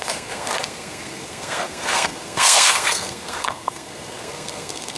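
Handling noise: a few short rustling, scraping bursts and a sharp click about three and a half seconds in, as the camera is moved about in the hand.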